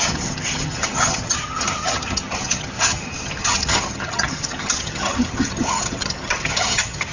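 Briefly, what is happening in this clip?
French bulldog puppies nursing from their mother: irregular wet sucking and smacking clicks.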